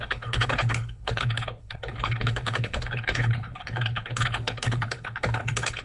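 Typing on a computer keyboard: a quick, uneven run of keystroke clicks with short pauses, over a low hum.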